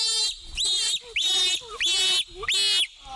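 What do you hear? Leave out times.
Bonobo screaming.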